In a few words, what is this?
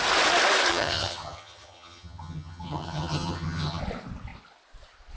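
horse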